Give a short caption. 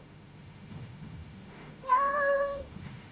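Female cat in heat mate-calling.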